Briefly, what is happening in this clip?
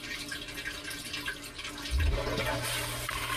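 Dishwasher heard from inside its tub: water trickling in over a low steady hum.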